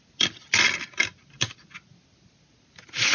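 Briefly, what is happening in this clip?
Handling a CD jewel case and its paper booklet.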